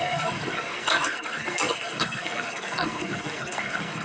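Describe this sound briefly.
Sharp metal clicks and knocks of a motorcycle rear shock absorber being handled and seated onto its mounting studs, scattered irregularly.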